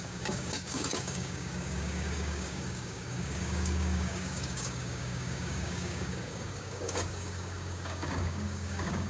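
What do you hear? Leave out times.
A Toyota Tundra's 5.7-litre V8 idling and pulling the truck slowly up a pair of steel drive-on ramps, with a few sharp knocks along the way.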